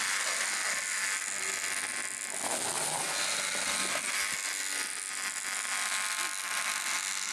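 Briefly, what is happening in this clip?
Small battery-powered Hexbug vibrating toy running on a hard floor, with a steady buzzing rattle from its vibration motor.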